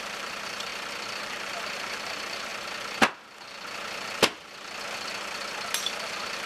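Two sharp bangs about a second apart, a little past the middle, from small explosions inside the burning car workshop, over a steady background din.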